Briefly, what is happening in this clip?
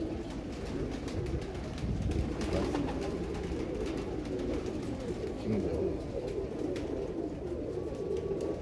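Many domestic pigeons cooing at once, an overlapping, continuous chorus of low calls.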